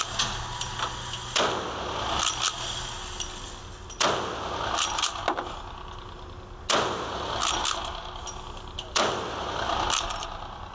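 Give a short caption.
Rossi Ranch Hand lever-action pistol in .44 Magnum firing a hot, loud load.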